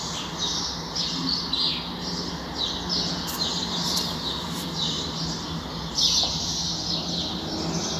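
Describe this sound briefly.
Many small birds chirping, a dense, continuous chatter of short overlapping chirps, over a low steady hum.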